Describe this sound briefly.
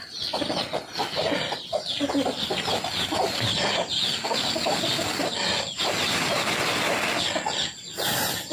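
Chickens clucking, over a dense run of short high chirps.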